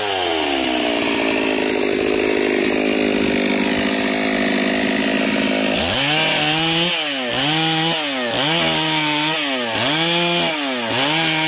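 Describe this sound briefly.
Two-stroke Stihl chainsaw carving into a wooden block, the engine revving up and dropping back as the chain bites and eases off.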